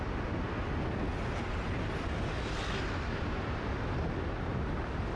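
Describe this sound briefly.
Steady city street noise, mostly road traffic running past.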